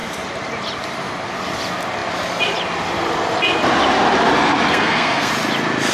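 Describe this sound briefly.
Road traffic: vehicle engines running and passing by, swelling and fading.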